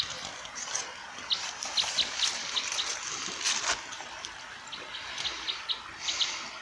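Water trickling in a small stream, with a small bird's short high chirps repeating in twos and threes throughout. A single brief knock about four seconds in.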